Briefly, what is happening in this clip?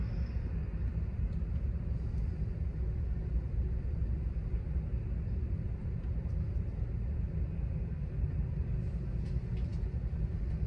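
Steady low rumble of a city bus's engine and tyres heard from inside the cabin while driving.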